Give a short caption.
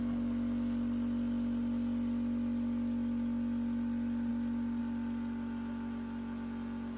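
A few clicks and knocks of handling.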